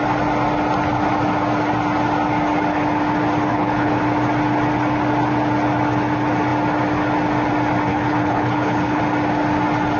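Colchester Student 1800 centre lathe running without cutting: a steady mechanical hum from the 3 hp motor and headstock gearing, with a constant whine.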